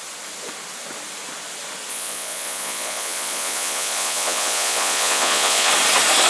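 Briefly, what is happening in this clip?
GWR No. 813 saddle tank steam locomotive coming in slowly, its hiss of steam growing steadily louder as it approaches and draws alongside.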